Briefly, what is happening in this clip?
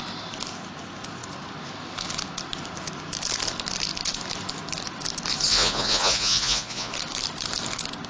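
Trading-card pack wrapper being torn and crinkled by hand. There are a few faint rustles early.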